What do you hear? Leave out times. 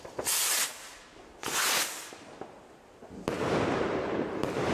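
Zink Z1 bouquet firework rocket in flight.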